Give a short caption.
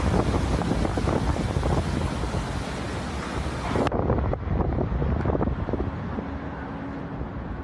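Hurricane-force wind blowing hard and buffeting the microphone.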